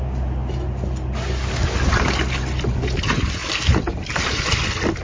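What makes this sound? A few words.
liquid pouring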